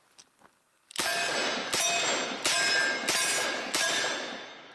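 Six shots from a Smith & Wesson 629 5-inch .44 Magnum revolver, about two-thirds of a second apart and starting about a second in. Each shot is followed by steel plate targets ringing.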